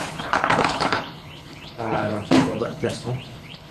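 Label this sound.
plastic bag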